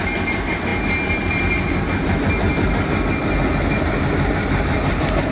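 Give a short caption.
Diesel freight locomotive's engine running steadily as the train moves along the track.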